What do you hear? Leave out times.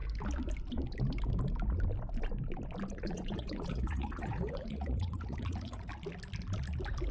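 A small brush scrubbing in the fader slots of a MIDI controller's panel, a continuous rubbing, rustling scrape mixed with handling noise.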